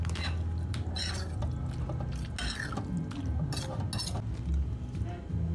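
A metal spoon and fork clinking and scraping against a bowl while stirring a shredded-cheese filling, with one sharp clink a little under two and a half seconds in.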